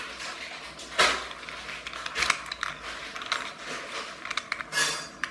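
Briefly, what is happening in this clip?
Small plastic parts of a clockwork toy car's wheel and axle assembly being worked by hand: an irregular run of little clicks and gritty scrapes, with a few sharper clicks. Sand that got inside has roughened the parts.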